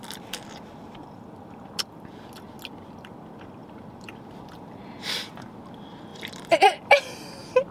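A man sipping from an aluminium drink can, with scattered wet mouth clicks and swallows as he tastes it, a breath about four and a half seconds in, and a flurry of lip smacks and short mouth noises near the end.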